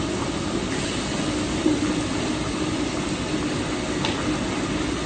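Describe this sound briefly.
Electric hot pot with a centre grill plate cooking: ribeye slices sizzling on the plate and broth simmering around them, a steady soft hiss.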